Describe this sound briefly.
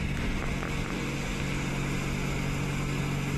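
Motorboat engine running steadily under way, a low hum over the hiss of rushing water and wake.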